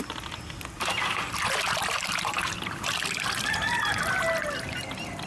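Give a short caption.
Wet squelching and sloshing as chopped raw goat lung and offal are squeezed and turned over by hand in a metal basin.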